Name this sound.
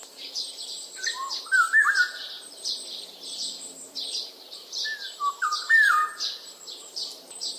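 oriole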